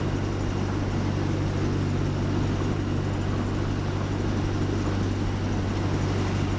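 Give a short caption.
Small tugboat's engine running steadily under way, a constant low drone, with the rush of water and wind along the hull.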